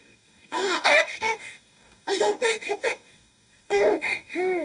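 Baby laughing in three short bouts of high squealing giggles, each about a second long with short pauses between.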